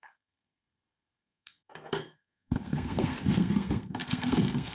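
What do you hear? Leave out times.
Cardboard and plastic wrapping being handled as a retail box is pulled out of a cardboard shipping carton: rustling, crinkling and scraping with a few thumps.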